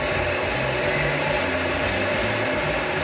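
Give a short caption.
Electric heat gun running steadily, standing nozzle-up: its fan motor hums and air blows through the nozzle with an even, unchanging noise.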